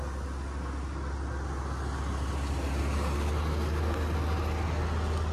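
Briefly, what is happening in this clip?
Combine harvester's diesel engine running steadily as the machine drives along the road, a strong low drone heard from the open cab.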